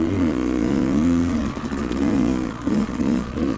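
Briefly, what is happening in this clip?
Two-stroke dirt bike engine on a trail ride, revving up and falling back again and again as the throttle is worked.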